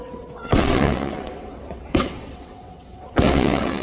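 Aerial firework shells bursting overhead: three sharp bangs, a little over a second apart, each dying away over about a second.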